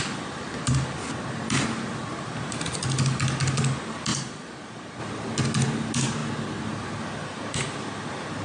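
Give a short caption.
Typing on the low-profile chiclet keys of a Dell KM7120W wireless keyboard, with soft quick keystrokes.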